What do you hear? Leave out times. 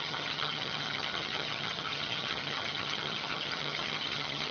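Hot oil sizzling and crackling steadily as a whole scored fish deep-fries in a pot.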